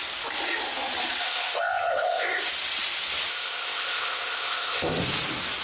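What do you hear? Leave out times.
Chopped dried pickled vegetables stir-frying in hot oil in a large iron wok: a steady sizzle, with the spatula scraping and knocking against the pan again and again.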